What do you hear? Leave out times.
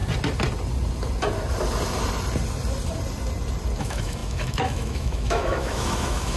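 Steady low hiss from the lit Smoke Hollow portable propane grill and the just-cooked burgers.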